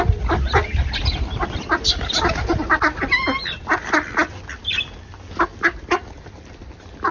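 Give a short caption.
Mixed flock of domestic fowl calling: chickens clucking and ducks calling in short, scattered calls.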